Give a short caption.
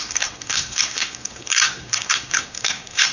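A MoYu Weilong GTS3 M 3x3 speedcube being turned to scramble it.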